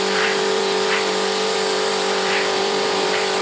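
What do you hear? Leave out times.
Pressure washer motor and pump running steadily.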